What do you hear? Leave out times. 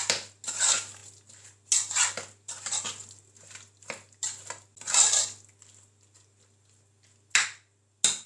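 Raw meat being mixed by hand with its marinade of grated tomato, onion, garlic, spices and oil in a metal pot.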